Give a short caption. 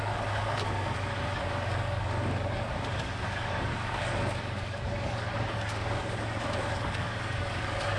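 Side-by-side UTV engine running as the vehicle drives along a dirt road.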